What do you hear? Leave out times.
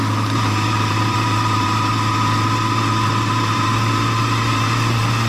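Vehicle engine droning steadily while driving at a constant cruising speed, with a faint whine above the drone.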